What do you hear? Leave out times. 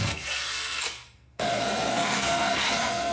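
Power drill running in several short, cut-together bursts as it drills the aluminum box frame, each run spinning up and winding down.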